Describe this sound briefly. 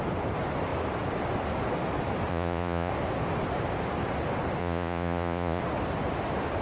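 River water rushing steadily over rocks in shallow rapids: a constant, even splashing rush with no breaks.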